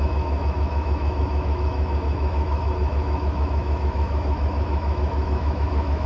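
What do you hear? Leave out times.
Electrolux W75MP washer-extractor spinning at high speed in its final extraction: a steady low hum with a fast, even throb and a thin steady whine above it.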